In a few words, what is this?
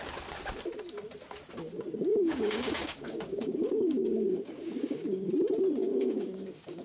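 pigeon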